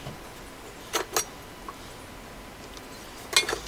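A few light clicks and clinks, a pair about a second in and another pair near the end, over quiet room tone: a tool being picked up and handled on the timber floor frame.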